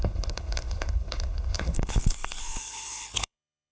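Crackling, static-like noise with scattered clicks over a low rumble. Near the end a few steady high tones sound briefly before everything cuts off abruptly about three and a half seconds in.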